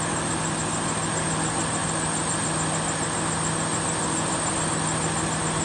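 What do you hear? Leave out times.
Large engine running steadily at a constant speed, a continuous hum with no revving.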